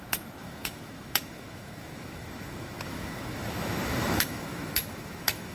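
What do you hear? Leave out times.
Hammer striking a steel chisel held against a quartz vein, chipping at the rock around a feldspar crystal.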